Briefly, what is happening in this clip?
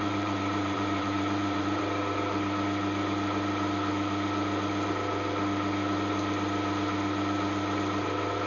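Drilling machine running steadily at about 500 rpm while a 1.5 mm bit with cutting paste bores slowly into the head of a socket head cap screw for a safety-wire hole: an unbroken motor hum holding a few fixed tones.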